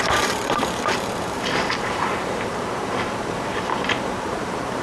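Handling noise: a few sharp clicks and knocks in the first second or so, then a handful of faint ticks over a low steady background as the small brushless motor and its wires are held and moved. The motor is not running.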